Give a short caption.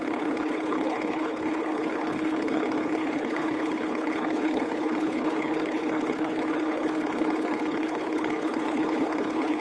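Film projector running steadily: an unchanging motor hum with the mechanical whir of the film transport.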